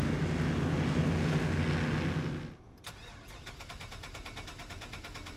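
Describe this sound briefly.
High-performance powerboat engines at the dock: quad outboard motors idling.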